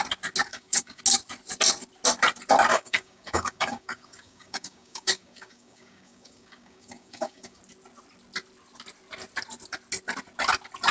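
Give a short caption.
A dog eating kibble fast from a stainless steel bowl.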